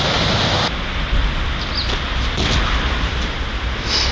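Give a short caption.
Steady wind-and-surf noise on a beach, with wind on the microphone.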